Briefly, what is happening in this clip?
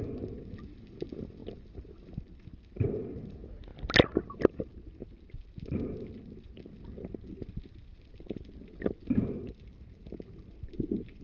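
Muffled underwater noise from a spearfisher swimming, heard through a camera's waterproof housing.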